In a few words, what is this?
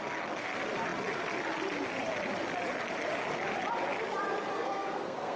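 crowd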